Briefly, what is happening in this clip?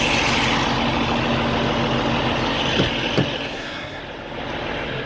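A heavy truck's diesel engine idling steadily.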